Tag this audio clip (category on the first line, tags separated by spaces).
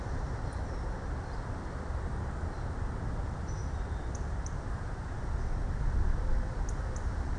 Soundscapes > Nature
alice-holt-forest meadow natural-soundscape phenological-recording raspberry-pi